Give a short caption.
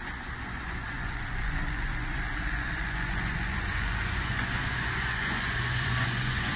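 Heavy dump truck towing a dump trailer drives slowly past, its diesel engine running steadily.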